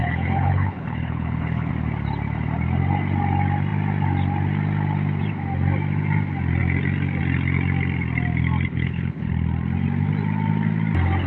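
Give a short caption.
Small tractor engine running steadily while pulling a rotary tiller through a flooded paddy, its pitch shifting a little with load.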